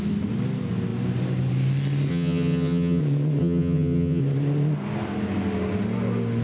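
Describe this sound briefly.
Autocross race car engines revving hard on a dirt track. The engine note keeps climbing and dropping as the drivers accelerate, shift and lift off for corners.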